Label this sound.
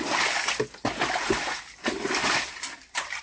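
water splashing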